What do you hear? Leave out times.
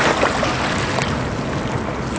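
Outdoor lakeshore ambience: a steady rush of wind and small waves lapping on a gravel shore, with a few faint clicks.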